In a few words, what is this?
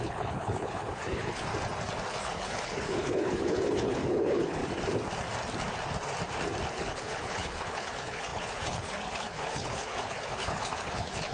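horse hooves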